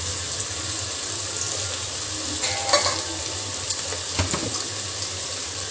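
Chopped onion and small pieces of mutton fat frying in oil in a stainless steel pot, sizzling steadily, with a few light knocks of the spatula against the pot.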